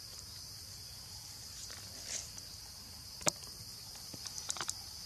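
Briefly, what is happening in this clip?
Steady high-pitched drone of forest insects over a low rumble.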